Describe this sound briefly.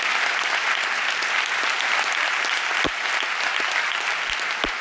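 Audience applauding, the clapping slowly thinning and getting quieter.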